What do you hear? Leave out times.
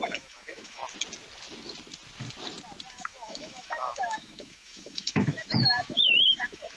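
A small songbird singing outdoors.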